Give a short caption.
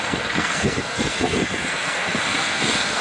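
Aircraft turbine engines running, steady tones over a rushing noise.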